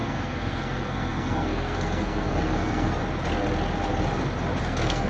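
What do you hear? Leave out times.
Tractor diesel engine running steadily under load as it strains on a tow rope to pull out a tree stump.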